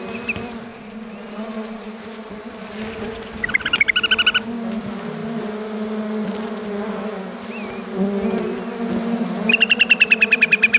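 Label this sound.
whimbrel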